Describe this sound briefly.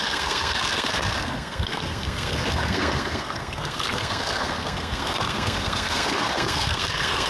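Sea waves washing against coastal rocks, with wind buffeting the microphone.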